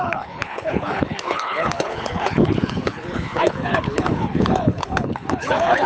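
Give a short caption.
Voices of sideline spectators and young players shouting and calling out over one another, none of it clear speech, with scattered sharp clicks.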